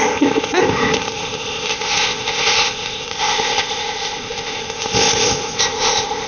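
Irregular crunching and crackling of snow close to the microphone, with a few sharper clicks scattered through it.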